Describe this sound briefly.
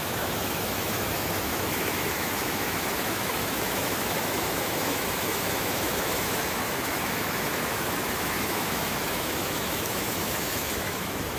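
A shallow river rushing over stepped rock ledges and small cascades, a steady, even rush of water.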